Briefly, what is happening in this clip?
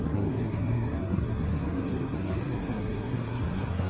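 Engine drone of a passing vehicle.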